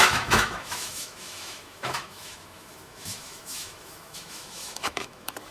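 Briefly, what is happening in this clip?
Kitchen drawer handling and utensil noise while a meat fork is fetched.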